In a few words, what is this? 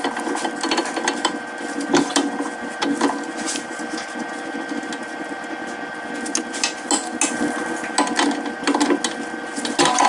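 hand tools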